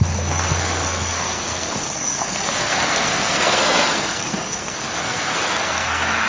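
Small waves lapping at a shore, a soft rushing wash that swells and eases, with a steady high-pitched tone above it and a couple of faint clicks near the start.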